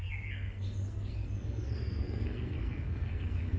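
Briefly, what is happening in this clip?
Wild birds singing and calling.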